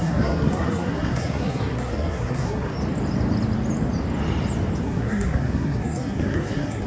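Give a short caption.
Outdoor beach ambience: many short bird calls scattered throughout over a steady low rumble.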